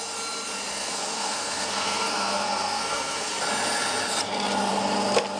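Bandsaw resawing a wooden block along its fence: the blade cutting steadily over the machine's hum, louder in the middle of the cut, with two sharp clicks near the end.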